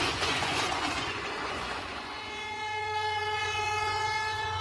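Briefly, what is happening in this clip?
Rajdhani Express trains passing at speed, the coaches clattering rapidly over the rail joints.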